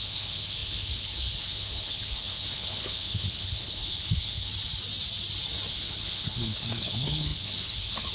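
Steady high-pitched insect chorus, such as cicadas, drones without a break, with faint rustling and scuffs of a small monkey moving through dry leaf litter.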